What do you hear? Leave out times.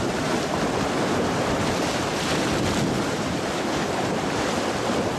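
Choppy sea waves washing against the shore, with wind buffeting the microphone.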